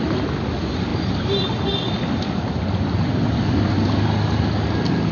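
Steady low rush of a small river running muddy and swollen after heavy rain.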